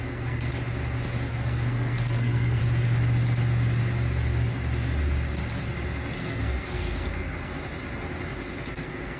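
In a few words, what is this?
computer mouse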